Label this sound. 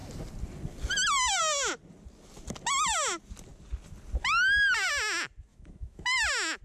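elk call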